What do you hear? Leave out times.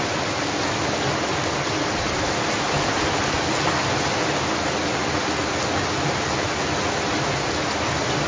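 Heavy rain beating down, a steady, even hiss of downpour that holds at the same level throughout.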